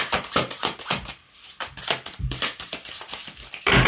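A deck of oracle cards (Secret Keycards) being shuffled by hand: a quick run of papery card clicks, then sparser ones, with a louder knock near the end.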